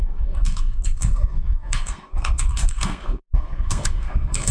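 Typing on a computer keyboard: clusters of quick keystrokes with short pauses between them, over a steady low hum.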